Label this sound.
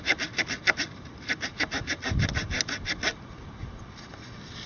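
hand saw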